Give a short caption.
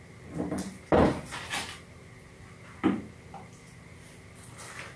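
Handling of 110 Ah LiFePO4 prismatic battery cells in a foam-lined wooden crate: a few separate knocks and clunks as cells are set down and shifted against each other.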